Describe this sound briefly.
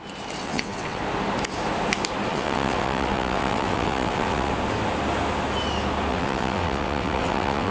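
Cardboard and plastic packaging being opened, with small metal router-fence parts clinking and knocking as they are handled and set on the table top.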